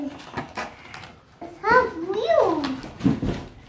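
A toddler's high-pitched wordless vocalising: a short call at the start and two rising-and-falling calls about two seconds in, with a few light clicks between.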